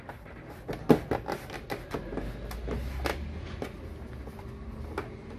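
Plastic back cover of a Lenovo ThinkCentre Edge 91z all-in-one PC being pressed and worked into place on the case: a series of irregular plastic clicks and knocks, the loudest about a second in and again about three seconds in.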